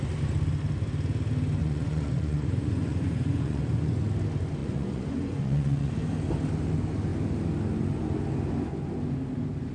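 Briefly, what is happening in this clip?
The engine of an open-backed passenger vehicle running in city traffic, heard from the open rear along with surrounding motorcycles and cars.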